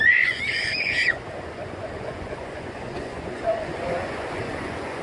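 A young child's high-pitched squeal for about the first second, then the steady wash of shallow surf over the sand.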